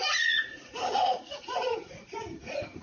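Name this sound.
laughter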